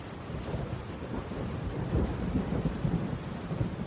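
Heavy rain pouring and splashing, with a deep rumble of thunder underneath that swells about two seconds in.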